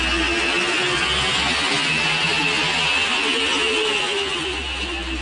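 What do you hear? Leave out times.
Cars and a bus driving slowly past close by: engines running over a steady low rumble of traffic noise.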